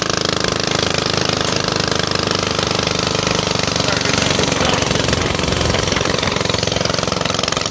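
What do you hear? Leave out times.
Mini bike's small single-cylinder engine running while being ridden, its revs rising and falling with the throttle.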